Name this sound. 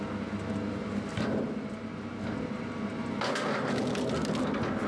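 log splitter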